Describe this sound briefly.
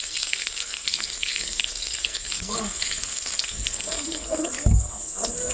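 Crickets trill steadily throughout.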